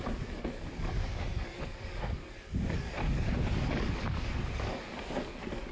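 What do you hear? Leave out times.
Mountain bike rolling fast down a rough, dry dirt singletrack: tyres rumbling over dirt and ruts, with rattling and clicking from the bike over bumps.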